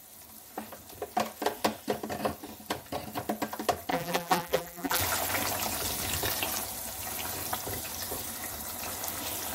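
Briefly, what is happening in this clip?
Egg curry gravy simmering in a pot and being stirred with a spatula.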